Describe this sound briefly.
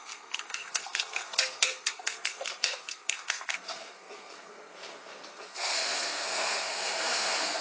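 Fork beating eggs in a glass bowl.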